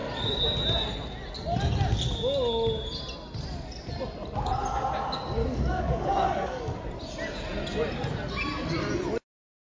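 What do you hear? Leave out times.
Sounds of an indoor volleyball match in a large, echoing hall: players' shouts and calls, sharp ball strikes, and short high squeaks of shoes on the court floor.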